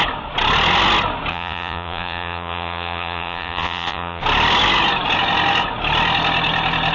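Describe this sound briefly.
Massey Ferguson 4235 tractor's four-cylinder diesel engine on a straight-pipe exhaust starting.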